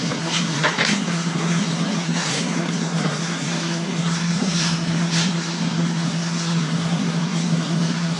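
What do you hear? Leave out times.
Steady hum and rushing noise of a running workshop machine, with a few light clicks and taps as a steel drawer slide and plastic jig are handled on plywood.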